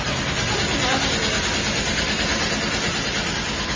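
A motor vehicle's engine running steadily, with faint voices in the background.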